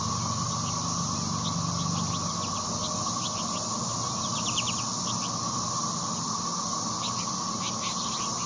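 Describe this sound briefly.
A flock of American goldfinches at tube feeders giving short scattered chirps.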